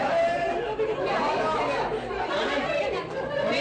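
Speech only: several voices talking at once, with no other sound standing out.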